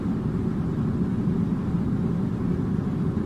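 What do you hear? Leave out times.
Steady low mechanical drone, unchanging throughout, like machinery or an air-handling unit running continuously.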